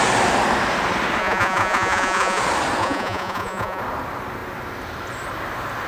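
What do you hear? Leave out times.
Two diesel locomotives of a heavy freight train approaching while pulling hard, heard as a distant rushing roar that swells and fades in slow waves.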